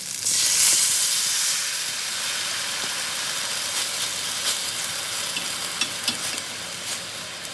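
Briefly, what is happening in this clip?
Gopchang pieces frying and sizzling in oil in an enamelled cast-iron pan, stirred with a wooden spoon that knocks against the pan now and then.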